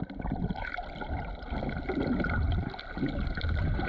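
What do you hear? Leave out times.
Water gurgling and sloshing, heard muffled through a camera held underwater.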